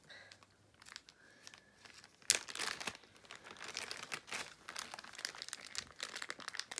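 Clear plastic bag crinkling as a doll is pulled out of it: quiet at first, then a sharp crackle a little under two and a half seconds in and quick, dense rustling after.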